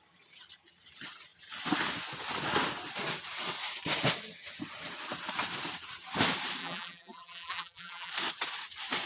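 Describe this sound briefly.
Plastic sacks and wrapping rustling and crinkling as bales of clothing are pulled and handled.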